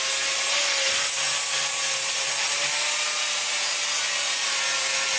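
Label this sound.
angle grinder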